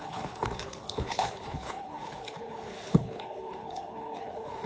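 Handling noise as the camera is picked up and repositioned: rubbing and scattered small clicks, with one sharp knock about three seconds in, over a faint steady hum.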